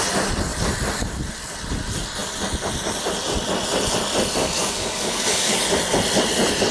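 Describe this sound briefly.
Railway rotary snowplow working through deep snow.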